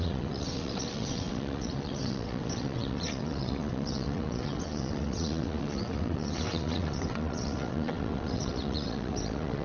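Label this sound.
bird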